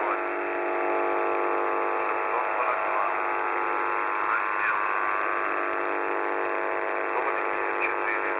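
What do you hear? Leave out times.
Shortwave radio reception of The Pip's 6922 kHz frequency through a receiver's narrow voice-band audio: a steady buzzing drone made of many even tones over static hiss, with faint short chirps now and then.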